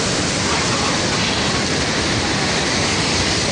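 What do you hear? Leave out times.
Steady loud rush of moving water, with a few faint ticks of handling on top.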